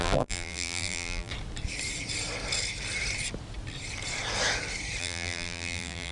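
Fishing reel being cranked, a steady mechanical whirr of the handle and gears; the angler says the reel still squeaks even after being lubed. A short loud burst of handling noise comes right at the start.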